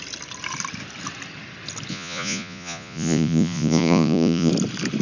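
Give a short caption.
Windshield washer fluid poured from a plastic jug into the washer reservoir's filler neck.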